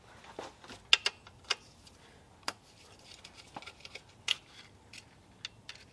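Irregular metallic clicks and clinks of a socket wrench being fitted onto and worked on a 10 mm fastener, with a few sharper clinks spread through.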